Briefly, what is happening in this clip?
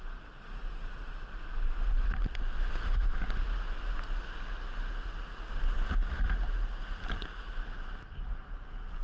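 Whitewater rapids rushing around a kayak, heard close up from a camera riding on the paddler, with spray splashing over it. It swells louder in the bigger waves, and sharp knocks come several times.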